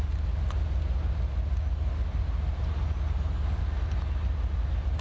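Low, steady rumble of an approaching freight train led by a GE ES44AC diesel locomotive, moving slowly. Two faint clicks, one under a second in and one near the end.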